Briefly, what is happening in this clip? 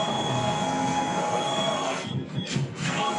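Laguna IQ CNC router's axis motors driving the gantry and spindle into position.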